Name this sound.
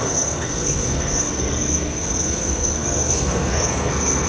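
aircraft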